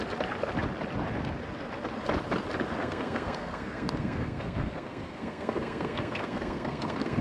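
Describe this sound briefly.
Mountain bike rolling fast down a dry dirt and gravel downhill trail: tyres crunching over the loose surface and the bike rattling over bumps, with wind on the microphone.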